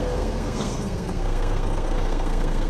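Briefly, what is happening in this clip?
Scania DSC9 12 diesel engine of an articulated Scania OmniCity city bus running.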